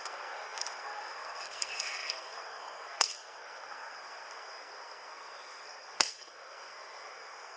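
Two sharp cracks about three seconds apart, the first about three seconds in: the Evzone ceremonial guards striking the marble paving in their drill as they halt at their posts.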